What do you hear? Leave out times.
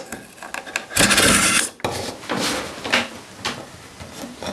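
Knife blade scoring lines across a softwood 2x4 against a steel square: a run of separate scraping strokes with short pauses between them.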